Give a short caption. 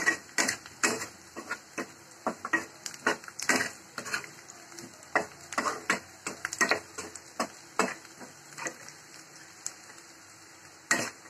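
Flat steel spatula scraping and knocking against a kadhai in quick, irregular strokes while stirring onions, peanuts and curry leaves frying in oil, with a faint sizzle underneath.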